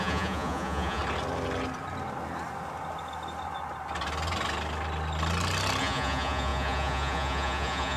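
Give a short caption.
Fishing boat's diesel engine running with a low, steady drone.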